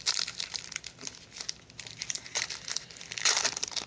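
Crinkling and tearing of a 1992 Pro Set football trading-card pack's wrapper as it is ripped open by hand. The crackles are irregular, with the loudest burst about three and a half seconds in.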